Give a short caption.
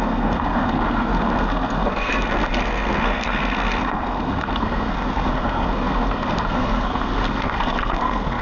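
A bike rolling fast over a dirt trail behind two pulling dogs: steady wind buffeting the microphone over the rumble of the tyres on the dirt, with scattered ticks and rattles from the bike.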